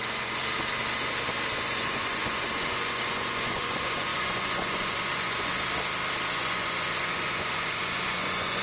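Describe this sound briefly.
Honda VFR800's V4 engine running under way, its pitch rising and falling slowly with the throttle, over a steady rush of wind and road noise.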